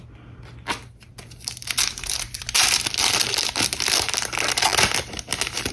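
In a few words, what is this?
foil wrapper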